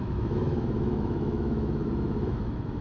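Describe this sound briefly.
Honda VFR800Fi's V4 engine running at low speed under the rider, a steady low rumble that swells a little a few times as the throttle is opened.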